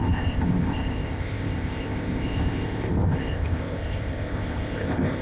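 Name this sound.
truck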